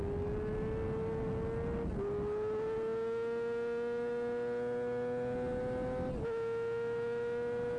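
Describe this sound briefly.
Yamaha R6 inline-four sport-bike engine at track speed, heard from on board.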